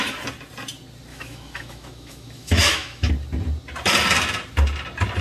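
Plastic interior parts of a Samsung refrigerator being handled and fitted back into place: a quiet stretch, then from a little under three seconds in a run of knocks, scrapes and low thumps as pieces are pushed and slid in.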